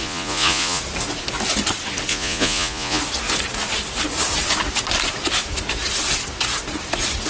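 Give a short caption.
Stones knocking and scraping as they are handled and set onto a stone-and-mud waterfall wall by hand, with scattered sharp clacks among softer scuffing.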